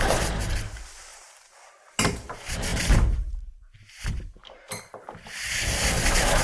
20180225 Sliding door
door, recording